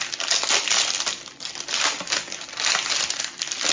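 Thin clear plastic packaging crinkling as hands handle it and pull it open, with many quick, irregular crackles.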